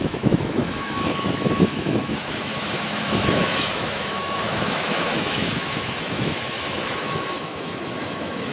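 American Eagle airliner passing low on its landing approach: loud, steady engine noise with a thin high whine that rises slightly near the end.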